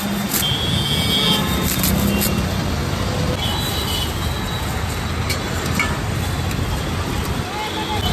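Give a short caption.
Busy street traffic.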